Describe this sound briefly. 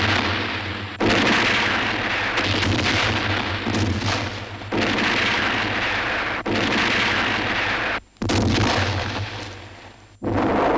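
A rapid series of about six heavy explosions from shelling or bombardment, each starting suddenly and rumbling away before the next. They begin after a short hush.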